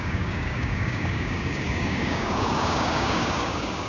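Wind rumbling on the microphone over a steady hiss of tyres on a wet road, swelling about three seconds in and then fading.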